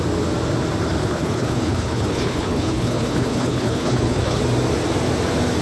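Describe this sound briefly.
Diesel-hauled passenger train at the platform, its Alsthom diesel-electric locomotive running with a steady low rumble.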